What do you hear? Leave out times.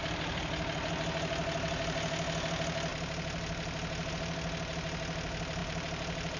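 Toyota FJ40 Land Cruiser's inline-six engine idling steadily.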